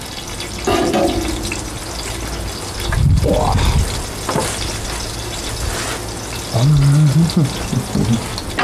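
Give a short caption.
Steady hiss with scattered sharp clinks and knocks of cutlery on plates as food is handled at a table.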